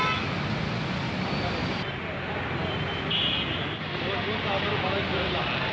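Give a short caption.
Busy roadside noise: steady traffic with overlapping crowd chatter, and a few brief high-pitched toots scattered through.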